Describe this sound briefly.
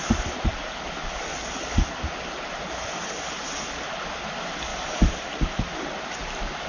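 Shallow stream running over stones, with gusts of wind rumbling on the microphone.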